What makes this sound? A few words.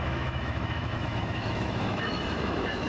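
crossing bell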